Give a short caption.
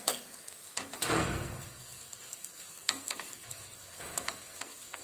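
A spatula stirring and scraping crumbled beef brain thoran in a non-stick pan over a steady sizzle.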